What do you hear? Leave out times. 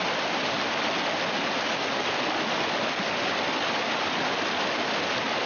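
Shallow, fast creek rushing over rocks in white-water riffles: a steady, loud rush of water with no change.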